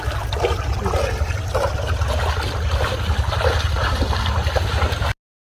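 Water sloshing and splashing around a person's legs as he wades through shallow river water, over a steady low rumble. It cuts off abruptly to silence near the end.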